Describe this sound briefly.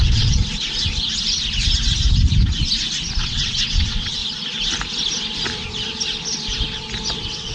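Many small birds chirping and twittering continuously, with irregular low rumbles underneath.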